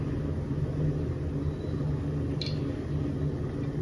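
Cooking oil poured from a glass jar into a steel pot, a faint trickle, over a steady low hum. Two short light sounds come about two and a half seconds in and near the end.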